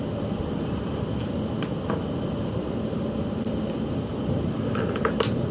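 A kitten pawing and biting at a cat scratcher: a few small sharp clicks and taps of claws and teeth, the loudest near the middle and a quick cluster about four and a half seconds in, over a steady low room hum.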